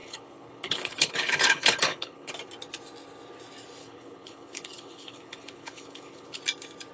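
Hard plastic model-kit parts clicking and rattling against each other as they are handled and fitted together, busiest about one to two seconds in, then a few scattered light clicks.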